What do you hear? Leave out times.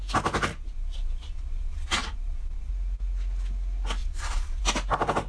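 Pink plastic snowball-maker tongs scooping and squeezing icy snow into balls.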